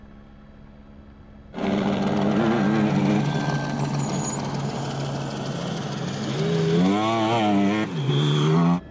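Peugeot 3008 DKR rally car's twin-turbo diesel V6 engine revving hard as the car is driven through sand, its pitch rising and falling with the throttle over a rough, noisy rush. The sound cuts in suddenly about two seconds in, breaks briefly near the end, and stops abruptly just before the end.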